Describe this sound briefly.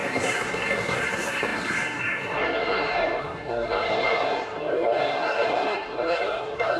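Diesel passenger trains rushing past at speed, the rumble and clatter of wheels on rails.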